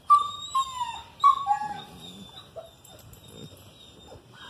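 Great Pyrenees/German Shepherd puppy whimpering: a few short, high whines that fall in pitch, the loudest about a third of a second in and again about one and a half seconds in, with a fainter one near the end.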